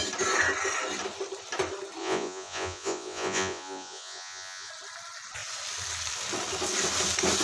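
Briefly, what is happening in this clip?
Steel spoon clinking and scraping against a kadai as a masala paste is stirred and fried, over a sizzle.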